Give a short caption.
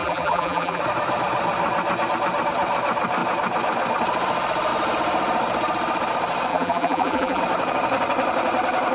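Handheld power drill spinning a round rotary head against a wooden plank, running with a steady high whine.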